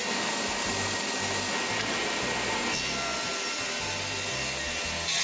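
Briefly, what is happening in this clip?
Table saw running steadily and ripping wooden strips.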